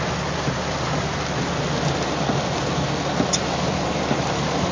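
Heavy rain falling on a car's roof and windows, heard from inside the car, a steady hiss with a low hum underneath. One brief click about three and a half seconds in.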